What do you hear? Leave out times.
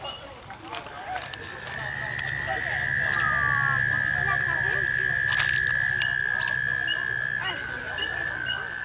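Frogs calling.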